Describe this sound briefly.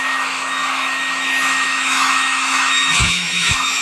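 Hair dryer running steadily in a binaural 3D-audio recording: a constant high-pitched motor whine over the rush of blown air.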